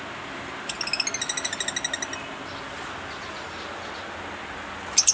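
Caged lovebirds calling: a rapid run of high chirps lasting about a second and a half, then a few louder, sharp chirps near the end.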